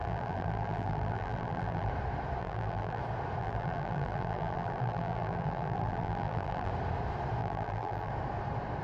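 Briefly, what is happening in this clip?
Passenger train running at a steady speed, heard from inside the carriage: a continuous, even rumble of wheels and running gear with a constant hum over it.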